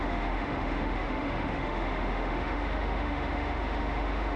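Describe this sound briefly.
Yanmar 6CZ turbocharged six-cylinder marine diesel engine running steadily on a test run after servicing.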